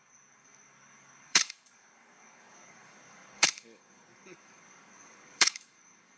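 Three single shots, about two seconds apart, from a VFC Smith & Wesson M&P 9C gas blowback airsoft pistol, each a sharp crack of the gas firing and the slide cycling.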